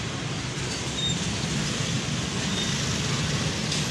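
Steady street traffic noise: a continuous low hum under an even hiss.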